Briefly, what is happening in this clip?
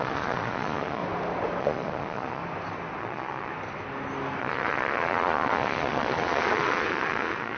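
Street traffic noise.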